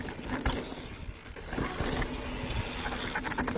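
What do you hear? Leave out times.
Scott Spark mountain bike descending a rocky dirt singletrack: a steady rush of wind on the microphone over the tyres rolling on dirt and stones, with frequent short knocks and rattles from the bike as it hits rocks.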